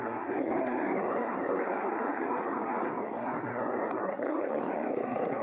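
2011 Kawasaki KX450F's single-cylinder four-stroke engine running under throttle while riding a dirt trail, heard from a helmet camera. It gets briefly louder about four seconds in.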